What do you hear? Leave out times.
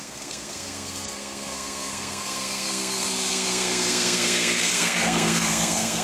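A road vehicle passing close by on the wet road.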